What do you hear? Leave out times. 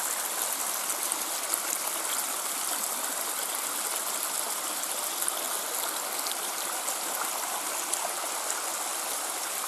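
Small waterfalls of a mountain brook, water pouring steadily over rocks with an even rushing sound.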